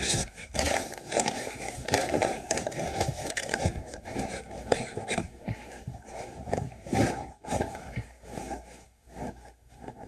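Fiberglass insulation batts rustling and crinkling in irregular bursts as they are pushed and stuffed back up between floor joists by hand.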